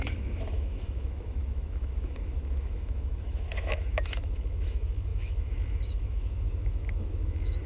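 Steady low rumble on the camera microphone, with a few light clicks and two short high beeps in the second half.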